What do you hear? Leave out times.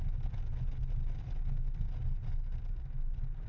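Honda Gold Wing GL1800 motorcycle cruising at a steady speed: a continuous low rumble of engine, road and wind noise, with the loudness wavering slightly throughout.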